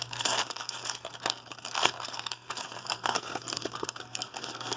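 Clear plastic bag crinkling and crackling in irregular little bursts as it is handled and opened to take out a keychain charm on a card.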